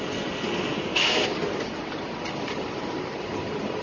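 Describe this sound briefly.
Canon imagePRESS C850 production colour printer running while printing, a steady mechanical whir of rollers and fans with a faint steady whine.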